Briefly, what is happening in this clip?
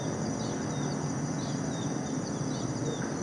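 Steady high-pitched chorus of insects.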